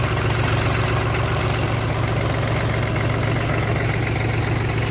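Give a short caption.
New Holland 3630 Plus tractor's diesel engine running at idle with blow-by. The mechanic puts this down to piston and sleeve damage from sand sucked in through a burst air-inlet pipe.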